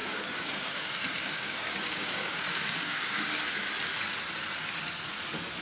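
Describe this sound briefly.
Märklin H0 model trains running over the layout's track.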